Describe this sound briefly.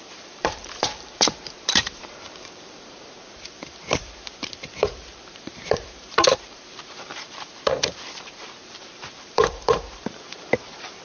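Skrama bush knife chopping into upright sticks of wood, splitting kindling: sharp wooden chops, some in quick runs of three or four and others alone.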